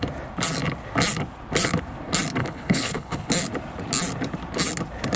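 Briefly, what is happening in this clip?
Hand ratchet with a socket extension undoing a 6 mm bolt that holds a heater matrix in place.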